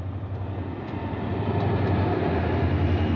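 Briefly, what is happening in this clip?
Train in an automatic washing plant.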